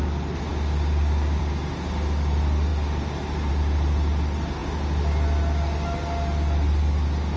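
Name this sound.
diesel train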